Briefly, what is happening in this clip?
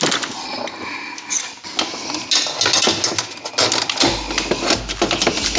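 Hand-tool work on a hose clamp in an engine bay: irregular clicks, knocks and metal clatter.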